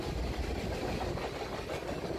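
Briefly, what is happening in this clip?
CPKC freight train cars rolling past: a steady low rumble with the noise of steel wheels on the rails.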